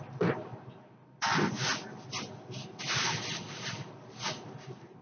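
Two sharp knocks as a book is set down, then a thin plastic bag crinkling and rustling in the hands for a few seconds, in bursts.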